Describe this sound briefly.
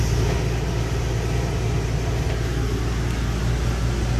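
A steady low machine hum, like an engine or motor running.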